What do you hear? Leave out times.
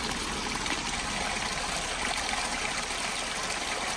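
A small woodland stream trickling and splashing steadily as it spills over a fallen log and rocks into a pool.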